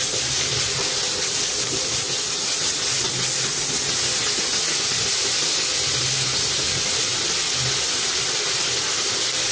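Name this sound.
frying food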